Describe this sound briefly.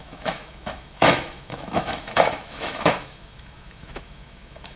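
Cardboard toy box with a plastic window being handled and turned over on a foam mat.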